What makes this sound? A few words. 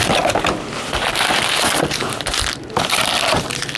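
plastic wrapper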